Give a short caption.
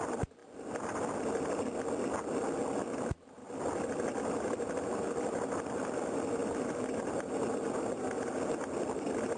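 Steady rushing rumble of a wooden soapbox cart's wheels on asphalt, mixed with wind, heard from a camera on the cart as it coasts downhill.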